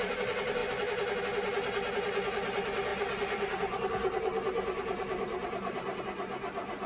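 Caterpillar 3126 MUI diesel engine of a Challenger 55 tractor cranking over on the starter with the throttle opened, a steady fast rhythmic churning that does not catch and run. This is a hard hot start, which the owner suspects is down to worn fuel injectors.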